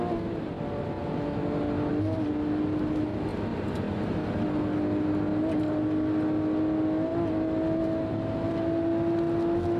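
Porsche 997 GT3 RS's flat-six engine pulling hard at high revs, heard from inside the cabin at speed. Its pitch climbs slowly through long stretches and breaks briefly a few times with a short dip or blip, then drops near the end.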